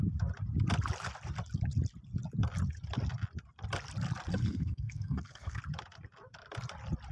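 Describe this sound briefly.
Sea water lapping and splashing against a small wooden boat while a fishing longline is hauled in by hand.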